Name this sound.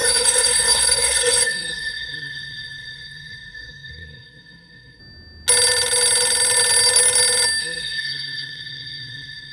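telephone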